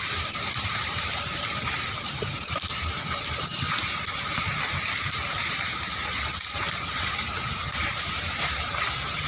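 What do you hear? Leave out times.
Wood fire crackling with scattered sharp snaps, over a steady high-pitched drone.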